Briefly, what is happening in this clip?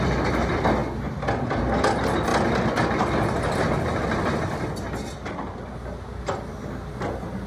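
Hitachi ZX200LC-3 20-ton excavator's diesel engine running steadily while the hydraulic boom, arm and bucket are worked. Repeated short bursts of knocking and louder hydraulic noise come as the arm and bucket move.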